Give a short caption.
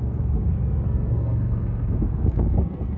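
MV-22 Osprey tiltrotor flying low overhead in helicopter mode, its proprotors giving a deep, steady beat over turbine noise.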